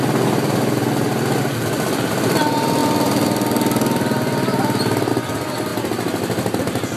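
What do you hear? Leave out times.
A go-kart's small petrol engine running steadily while the kart is driven.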